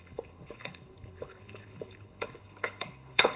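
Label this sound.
chopsticks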